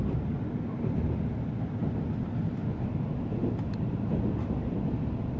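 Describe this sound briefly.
485-series electric limited express train running at speed, heard inside the passenger car as a steady low rumble of wheels on rails.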